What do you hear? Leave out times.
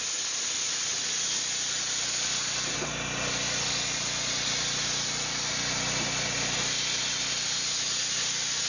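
Steam locomotive venting steam.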